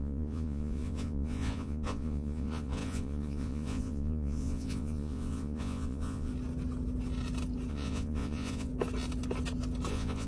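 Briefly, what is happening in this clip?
Eating sounds: a utensil scraping and clicking in a food container, with chewing, in many small irregular strokes over a steady low hum.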